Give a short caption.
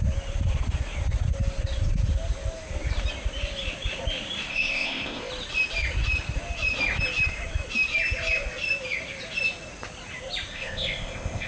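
Wild birds calling.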